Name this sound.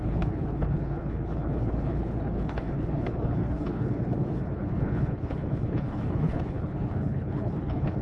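bus engine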